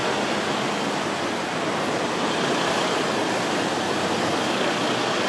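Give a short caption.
Busy road traffic: a steady noise of vehicles passing and engines running.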